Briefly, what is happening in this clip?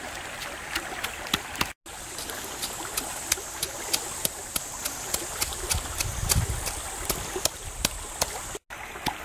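Stone pestle pounding chillies and garlic in a coconut-shell bowl.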